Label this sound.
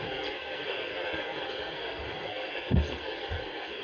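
background noise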